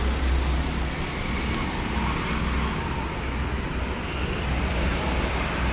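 Steady low rumble and hiss of road traffic.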